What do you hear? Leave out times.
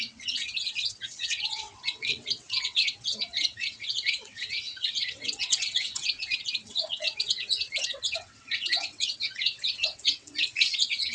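A brood of francolin (teetar) chicks peeping while they feed, many short high cheeps overlapping in a continuous chatter.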